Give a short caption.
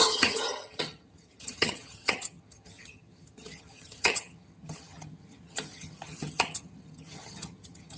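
A hand mixing flour into a wet egg, oil and sugar mixture in a plastic bowl: irregular clicks and knocks of fingers against the bowl with short scraping rustles of the flour.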